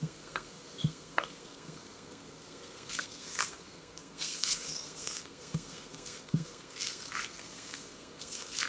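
Silicone spatula folding cocoa and flour into whipped egg batter in a glass bowl: soft wet squishing and scraping strokes, with a few light knocks against the bowl.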